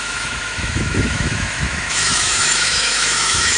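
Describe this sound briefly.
Electric belt grinder running with a steel kitchen knife blade, forged from bearing steel, held flat against the abrasive belt: a steady grinding hiss over the motor's hum.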